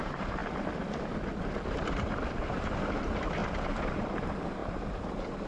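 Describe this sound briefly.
Mountain bike riding over a dirt and gravel trail: steady tyre noise on the loose surface with small knocks from the bike, and wind rushing over the microphone.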